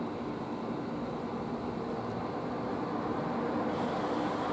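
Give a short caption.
TGV Réseau high-speed trainset pulling slowly into the platform.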